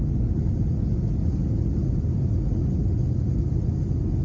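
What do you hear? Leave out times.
Steady low rumble of a Boeing airliner's cabin in the climb after takeoff: jet engines and airflow heard from a window seat, even and unbroken.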